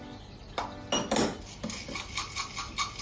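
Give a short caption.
Ceramic cat food bowls clinking and knocking as cats eat from them.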